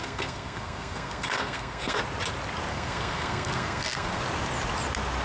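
A handful of short, sharp clicks and knocks at irregular intervals, the loudest pair about one and a half seconds in, over a steady background hiss.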